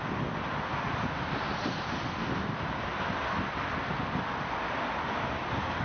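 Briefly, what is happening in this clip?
Steady road traffic noise of passing cars and trucks.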